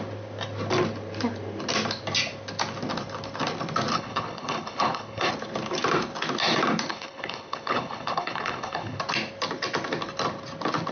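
Irregular clicks and taps of 3D-printed plastic housing parts being handled and screwed together with a hand screwdriver, with a few sharper knocks among them.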